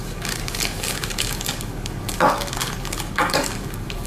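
Plastic zip-lock bags and paper packets crinkling and clicking as they are handled. In the second half there are two louder knocks of plastic against the glass tabletop, each with a short ring.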